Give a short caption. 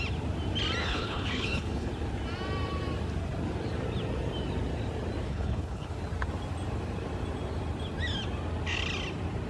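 A flock of parakeets calling.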